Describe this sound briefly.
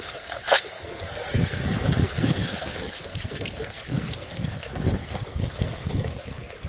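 Shallow water splashing and sloshing as a bamboo box cage fish trap is lifted out and held while a person wades.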